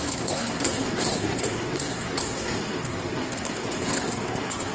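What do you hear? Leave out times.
A cutting horse working a calf on arena dirt: irregular clicks and light jingling from its hooves and tack as it stops and turns.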